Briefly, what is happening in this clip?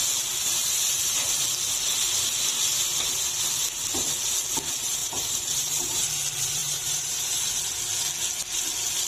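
Eggplant, onion and tomato frying on a hot iron tawa, a steady sizzle, with a few sharp clicks of a metal utensil against the griddle as the vegetables are chopped and turned.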